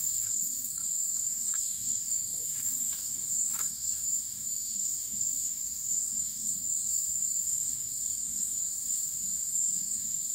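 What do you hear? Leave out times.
Steady high-pitched chorus of insects, with scattered light clicks.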